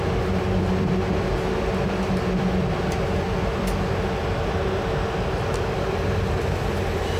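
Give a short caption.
Steady running noise inside a moving MARC commuter train coach: a low rumble of wheels on the rails under a constant hum.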